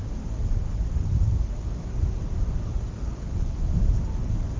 Hochmaisbahn, Hinterthal, Austria - Hochmaisbahn chairlift, top to bottom
Riding the Hochmaisbahn on a hot summer day.
23 July 2015